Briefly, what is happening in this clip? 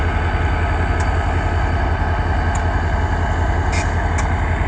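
Diesel locomotive engine running close by with a steady, deep, rapidly pulsing drone.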